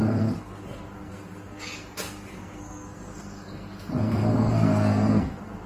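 English bulldog snoring in her sleep: one snore ending about half a second in and a longer one about four seconds in, each a low buzzing rattle.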